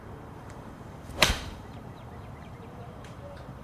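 A TaylorMade seven iron striking a golf ball off a range hitting mat: one sharp crack about one and a half seconds in, over faint outdoor background.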